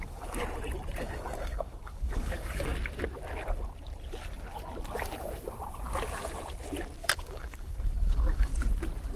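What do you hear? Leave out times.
Wind buffeting the microphone over small waves washing against a rock seawall.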